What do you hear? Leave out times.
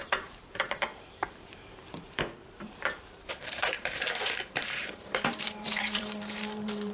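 Kitchen utensils and dishes clinking in a string of irregular light taps.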